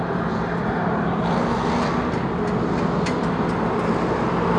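Steady, distant engine rumble with a low hum, growing slightly louder, with a few faint ticks in the middle.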